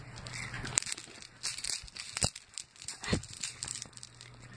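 Crinkling and crackling close to the microphone: a string of short, sharp crackles, scattered unevenly.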